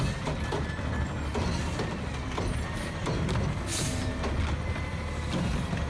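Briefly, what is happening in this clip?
Front-loader garbage truck with a Curotto-Can automated cart arm working a pickup: its diesel engine revs up to drive the hydraulic arm as it lifts and empties a trash cart, with sharp knocks and hisses in between.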